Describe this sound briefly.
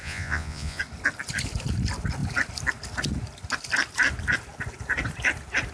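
A flock of ducks, mostly mallards, quacking in short calls one after another.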